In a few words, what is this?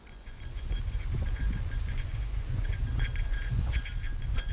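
bear bell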